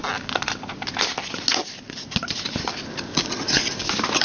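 Small cardboard box being opened by hand: the card flaps rubbing and crinkling, with scattered light clicks and one sharper click about a second in.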